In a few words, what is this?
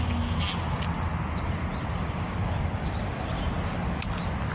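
insects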